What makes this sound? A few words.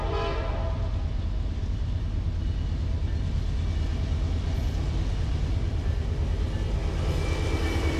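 train horn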